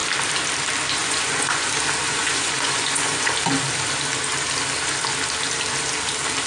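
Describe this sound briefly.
Sliced onions freshly added to hot oil, frying: a steady sizzle with many small crackles.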